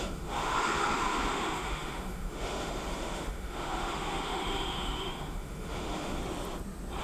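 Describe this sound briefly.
A woman breathing slowly and audibly while holding a one-legged standing balance.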